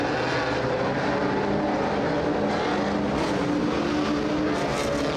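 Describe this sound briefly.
Engines of a field of dirt-track stock cars running together at part throttle as they circle under caution, several pitches drifting up and down as the cars pass.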